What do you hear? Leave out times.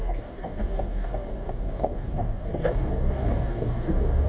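Road and engine noise inside the cabin of a 2020 Toyota Corolla, heard through the dashcam's microphone.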